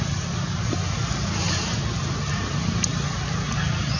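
A steady low rumble with a faint tick about three seconds in.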